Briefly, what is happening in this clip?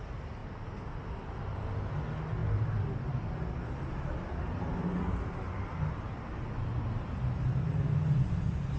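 Road traffic rumbling steadily, swelling and easing as vehicles go by.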